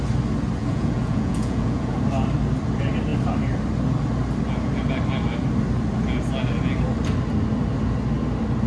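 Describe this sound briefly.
A steady low hum runs throughout, with scattered light clicks and taps from the metal bows of a truck-bed soft top being handled and fitted.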